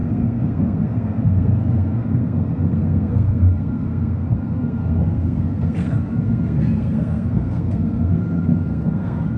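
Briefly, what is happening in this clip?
Tram running along its line, heard from inside the car: a steady low rumble of wheels on rails. Above it are a thin steady whine and fainter whines that slowly rise and fall in pitch.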